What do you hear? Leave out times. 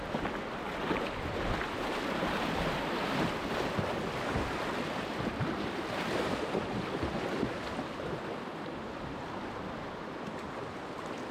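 Rushing whitewater of a creek rapid heard close up from a kayak, with wind buffeting the camera microphone and occasional short splashes.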